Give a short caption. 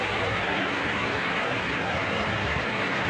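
Steady rushing of a river in flood, a wide sheet of fast muddy floodwater pouring over fields.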